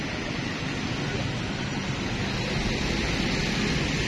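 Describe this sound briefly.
Steady vehicle running noise with wind buffeting the microphone, growing louder as the vehicle gets under way and picks up speed.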